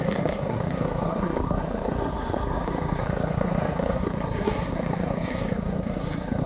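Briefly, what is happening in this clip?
Propeller drone of a 122-inch Seagull Decathlon electric RC airplane in flight, its 28x13 prop driven by a Scorpion 6530 brushless motor.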